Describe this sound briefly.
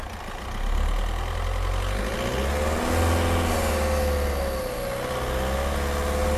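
Skoda Octavia 1.9 TDI's four-cylinder turbodiesel engine running as the car drives.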